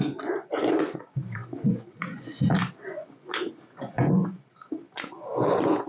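Close-miked eating sounds: wet chewing and lip-smacking in irregular bursts as fried vegetables are eaten by hand, then a longer slurp from a bowl near the end.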